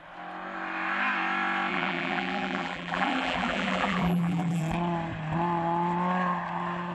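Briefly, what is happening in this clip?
Rally car engine running hard at high revs and changing pitch through gear changes and lifts, with tyre noise.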